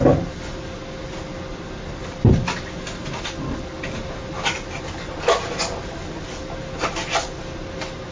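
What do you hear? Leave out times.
Scattered knocks and thuds of objects being handled and set down on a tabletop.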